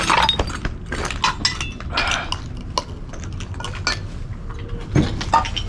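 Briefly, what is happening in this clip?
Footsteps and scrambling over debris: irregular clinks, crunches and clatters, as of broken glass and rubble shifting underfoot.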